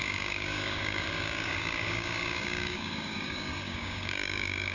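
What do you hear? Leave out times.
Stock four-stroke racing kart engines running hard at close range. The pitch dips and climbs again several times as the throttle is lifted and reapplied through the turns.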